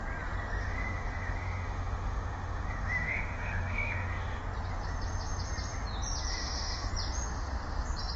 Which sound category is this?
Soundscapes > Nature